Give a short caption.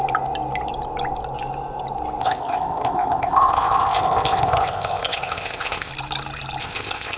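Sound-designed water drips, many small irregular drops, over a steady low drone.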